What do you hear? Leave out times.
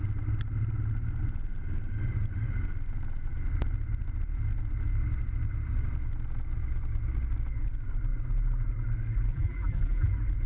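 Motor vehicle driving at a steady speed on an unpaved dirt road: a constant loud low rumble of engine and tyres on the dirt surface, without changes in speed.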